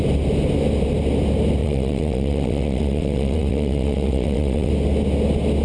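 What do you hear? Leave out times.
The engine and propeller of a Cessna 152, a four-cylinder Lycoming O-235, droning steadily in flight, heard from inside the cabin.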